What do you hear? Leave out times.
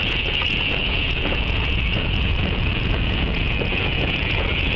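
LMS Black Five 4-6-0 steam locomotive No. 45407 and its coaches passing close by, a loud steady rumble with wheels clattering over the rail joints and a steady high hiss.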